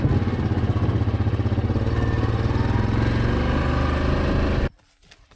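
Farm vehicle's engine running steadily with a quick pulsing beat, cutting off suddenly about four and a half seconds in.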